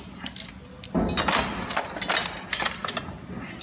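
Hands handling a massage chair's plastic roller assembly and wiring: a run of light plastic knocks and clicks with a louder scraping shuffle just over a second in.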